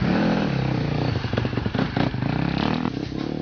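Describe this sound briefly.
Motocross bike engine revving hard and dropping back again and again as it is ridden around the track, the pitch rising and falling with each throttle burst. The sound jumps abruptly several times between passes.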